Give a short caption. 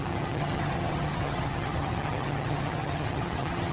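JR Shikoku 2000 series diesel railcar's engines idling while the train stands: a steady, unbroken low drone with a constant hum over it.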